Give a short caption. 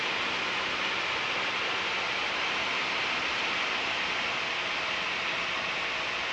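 Steady hiss of a light aircraft's headset intercom audio in flight, with a faint engine hum beneath.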